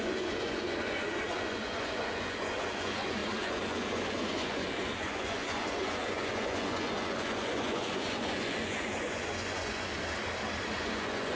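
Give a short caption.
Freight train of covered grain hopper cars rolling past at speed: a steady rumble and rhythmic clatter of steel wheels over the rail joints.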